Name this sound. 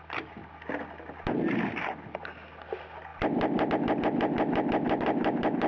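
rifle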